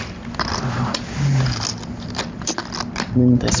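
Poker chips clicking against each other in a run of sharp, irregular clicks, as they are handled at the table.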